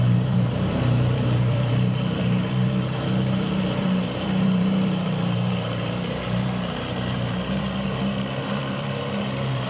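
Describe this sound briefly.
Antique Farmall tractor engine working hard under load as it pulls the weight sled, a loud steady low engine note.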